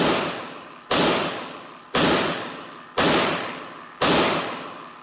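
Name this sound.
pistol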